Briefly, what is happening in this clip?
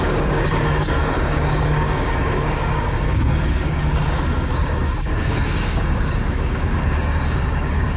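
Yamaha TW200's single-cylinder engine idling steadily as a low, even hum.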